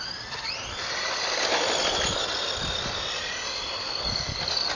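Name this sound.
RC car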